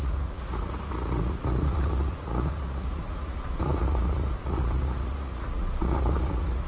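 Domestic cat purring, a low rumble that swells and eases every second or two.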